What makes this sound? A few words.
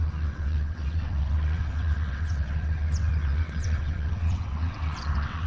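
birds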